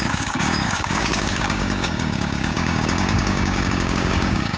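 Stihl FS 38 string trimmer's two-stroke engine catching as soon as its starter cord is pulled, then running with a fast, rapid firing for about five seconds before cutting off abruptly near the end.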